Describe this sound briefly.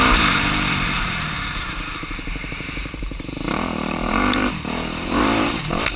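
Dirt bike engine under way on a rough trail, revving up and easing off again and again, its pitch climbing with each throttle surge and dropping as it backs off, with sharp knocks now and then.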